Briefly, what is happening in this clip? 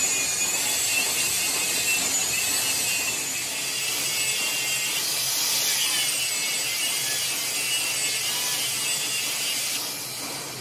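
Angle grinder with a thin disc grinding the broken steel shaft end of an air-compressor screw rotor: a steady high whine with a hiss of grinding, its pitch wavering as the disc bites.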